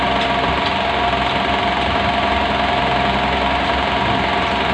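A steady motor hum with a few faint, even tones over a low rumble.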